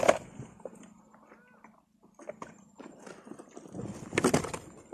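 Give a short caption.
Scattered knocks and rustles of fishing tackle being handled in a wooden boat.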